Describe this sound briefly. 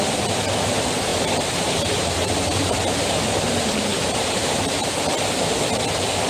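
Heavy rain falling and streaming off the edge of an overhead roof canopy: a steady rushing noise with scattered sharp ticks of drops.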